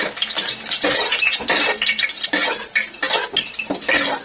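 A spatula scraping and clinking against a karahi and a steel bowl as fried okra is lifted out of the hot oil, in a run of irregular knocks and scrapes over a light sizzle.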